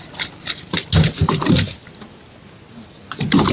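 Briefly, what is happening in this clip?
Irregular knocks and slaps on a small fishing boat at sea, with water lapping against the hull.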